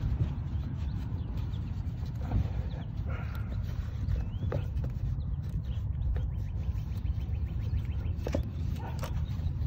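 Soft rubbing of a microfiber towel wiping a car's alloy wheel, with a couple of light knocks near the end, over a faint low outdoor rumble and a few bird chirps.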